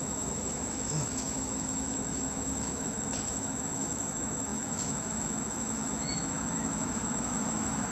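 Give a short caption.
Insects droning steadily at a high pitch, with a few faint clicks.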